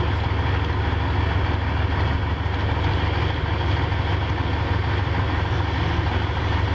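A heavy engine or machinery drone running steadily and loudly, low-pitched, with an even noise over it and no change in level.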